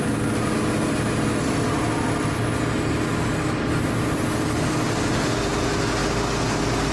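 Hardinge HC lathe with an OmniTurn CNC attachment running a motion demo cycle: a steady machine hum with a few steady tones, joined by a deeper hum and a new tone about five seconds in.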